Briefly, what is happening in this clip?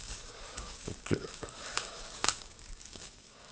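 Thin plastic bag crinkling and rustling as it is handled and pulled open.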